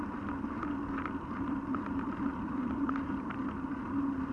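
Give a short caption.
Wind and road noise on a handlebar-mounted action camera on a mountain bike riding on pavement, with a steady low hum and scattered sharp clicks and rattles from bumps.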